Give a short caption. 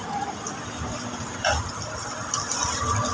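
A few faint sharp taps over quiet room noise.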